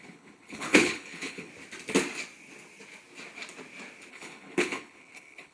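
Packing material rustling and crinkling as it is pulled and handled in a cardboard box, with a few louder crackles.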